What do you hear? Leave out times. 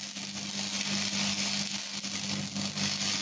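Stick (arc) welding.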